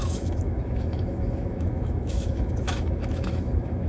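A person chewing a mouthful of french fries, with a few faint soft clicks of chewing, over a steady low background hum.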